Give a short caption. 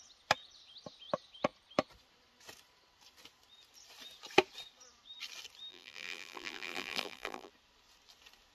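A hand saw cutting through a green bamboo pole in rapid back-and-forth strokes, in two long bouts with a short pause between. Earlier, a scattered series of sharp knocks from chopping bamboo.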